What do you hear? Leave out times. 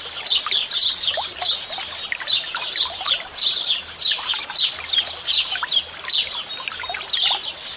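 Many small birds chirping rapidly and continuously in a high-pitched chorus.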